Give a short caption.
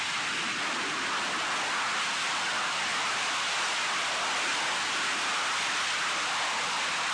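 BLK3 rocket engine firing continuously during a tethered hover test: a loud, steady rushing noise with no pitch that holds level throughout.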